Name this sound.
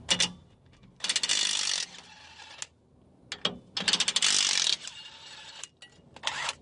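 impact wrench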